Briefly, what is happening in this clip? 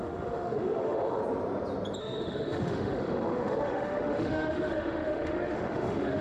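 A futsal ball being kicked and bouncing on a sports-hall floor, under a steady hubbub of players' shouts and voices echoing in the large hall. A few short high squeaks are heard.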